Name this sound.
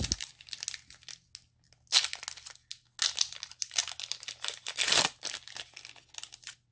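booster pack wrapper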